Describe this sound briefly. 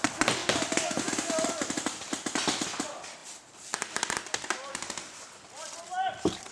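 Paintball markers firing: scattered single shots and short strings.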